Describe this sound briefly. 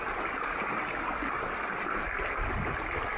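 Shallow river running over rocks in small riffles: a steady rushing and gurgling of water.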